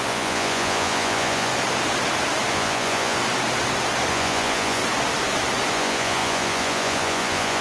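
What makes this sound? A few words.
hiss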